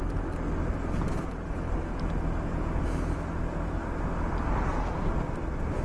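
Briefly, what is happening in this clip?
Yamaha Majesty 155 cc scooter's engine running steadily while riding in traffic, with heavy low wind noise on the microphone.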